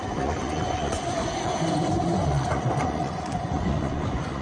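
Siemens Combino tram running on curved street track: a steady low rumble of wheels on rails with a thin, steady whine running through it.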